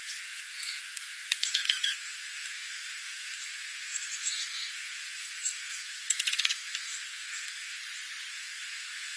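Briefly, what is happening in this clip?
Dark-eyed juncos calling at a seed patch: scattered short, high chips and three quick twittering runs of rapid notes.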